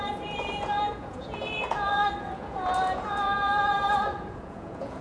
Buda Castle
Impressions of autumn tourism in Budapest. From the chestnut vendour via a guided tour in spanish to the hungarian folk singer under the colonnades.